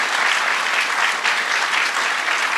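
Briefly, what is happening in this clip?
Audience applause, breaking out all at once and holding steady.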